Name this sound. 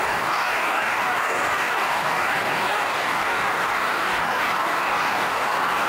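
diesel locomotive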